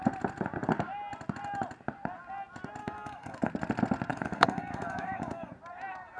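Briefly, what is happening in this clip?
Paintball markers firing in rapid strings of pops.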